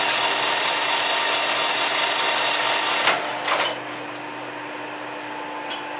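A metal lathe runs with a connecting rod bolted off-centre on its faceplate, giving a steady whir with a regular rapid ticking. About three and a half seconds in it is switched off with a few sharp clacks, and the noise drops as it runs down.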